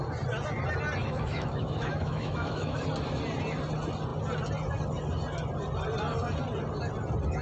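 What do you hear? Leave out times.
Steady engine and road hum heard from inside a moving vehicle's cab while driving, with voices over it.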